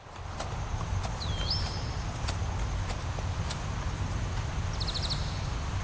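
Horse-barn ambience fading in: a steady low rumble, scattered knocks and a bird's chirps, one swooping whistle about a second in and a quick trill near the end.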